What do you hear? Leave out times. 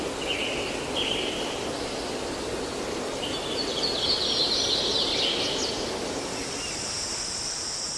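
Outdoor nature-style ambience: a steady rushing noise with repeated short high chirping calls.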